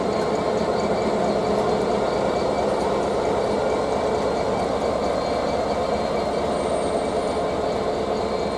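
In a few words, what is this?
train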